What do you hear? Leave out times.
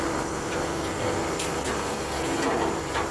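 A ship's engine running with a steady drone, with a few sharp knocks over it.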